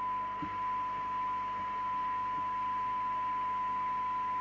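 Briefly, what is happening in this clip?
Audioline PT340 CB radio receiving a weak test signal: a steady 1 kHz test tone over a hiss of receiver noise, while its receive coils are being tuned during alignment.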